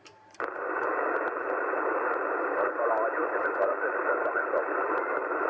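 CB radio receiver on 27 MHz upper sideband: after a short quiet gap, a loud band of static hiss comes up with another station's voice faint and hard to make out beneath it, as with a weak signal under heavy interference.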